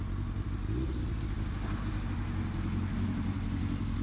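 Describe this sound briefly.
1999 Yamaha FZS600 Fazer's inline-four engine running while riding.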